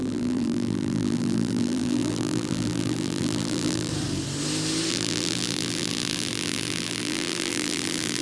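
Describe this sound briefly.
Super stock pulling tractor's turbocharged diesel engine running loud and hard through a pull, its pitch wavering slightly.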